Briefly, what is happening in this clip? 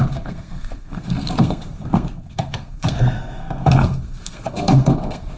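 Clicks, knocks and rattles of hand work on a GFCI receptacle: wires being moved on its terminal screws and the device handled in its metal wall box.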